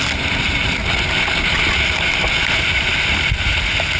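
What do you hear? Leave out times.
Jet boat running fast on a river: a loud, steady rush of engine, wind and water.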